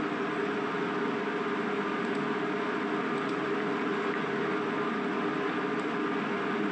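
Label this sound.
machine hum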